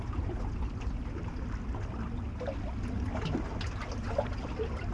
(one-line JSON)
{"title": "Avenue Gustave Doret, Lausanne, Suisse - Le lac Léman la nuit, devant le Théâtre de Vidy à Lausanne", "date": "2021-01-06 23:30:00", "description": "Enregistrement binaural: à écouter au casque.\nBinaural recording: listen with headphones.", "latitude": "46.51", "longitude": "6.61", "altitude": "370", "timezone": "Europe/Zurich"}